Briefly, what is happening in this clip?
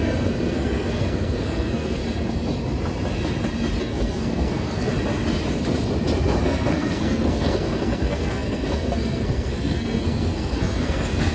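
Freight train of tank cars and covered hoppers rolling steadily past, steel wheels rumbling and clacking over the rails.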